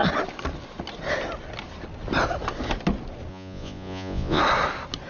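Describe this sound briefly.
Two people heaving a dropped Honda Rebel 500 motorcycle upright off the grass: short strained breaths and grunts of effort, with a few sharp clunks from the bike as it is lifted.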